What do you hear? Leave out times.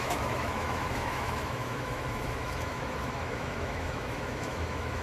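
Induction cooktop running with a steady hum and a faint high whine under a pot of cooking soup.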